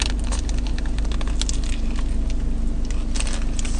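Close-up chewing of a bite of a lettuce-filled chicken wrap: many small, sharp mouth clicks and crunches, with light rustling of the paper wrapper, over a steady low hum.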